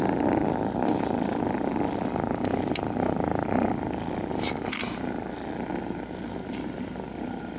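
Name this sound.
kitten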